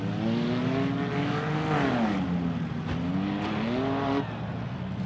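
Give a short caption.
Several 1990s-and-newer demolition derby cars' engines revving up and down hard, their pitches rising and falling, as they accelerate and reverse on dirt. Sharp knocks of the cars ramming each other cut in.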